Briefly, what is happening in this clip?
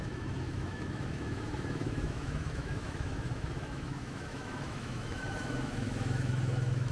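Road traffic: motor vehicles and motorcycles passing, their engines rumbling in several swells, over a steady hiss.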